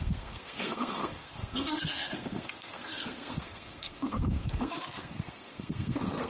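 Goats bleating: a few short bleats, about one and a half, four and a half and six seconds in. Soft thumps and rustling in hay come in between; the loudest is a thump just before the second bleat.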